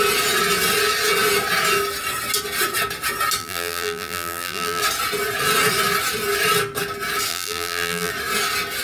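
A metal whisk stirring slowly inside an aluminium candle-pouring pitcher of melted wax: continuous scraping against the pitcher wall with a few sharp clinks, over a steady hum. The stir mixes in newly added fragrance oil.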